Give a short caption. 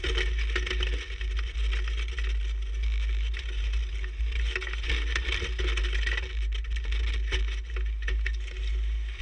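John Deere 1026R sub-compact tractor's three-cylinder diesel engine running steadily under load while a snow pusher blade scrapes along and shoves a mass of snow.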